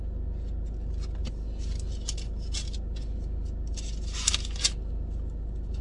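Thin book pages being turned and rustled as someone pages through to a passage: a string of short papery rustles, the sharpest two about four and a half seconds in, over a steady low hum.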